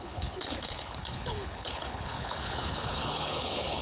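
Several sharp clacks of a skateboard on pavement in the first two seconds. Then a car drives past, its tyre and engine noise growing louder toward the end.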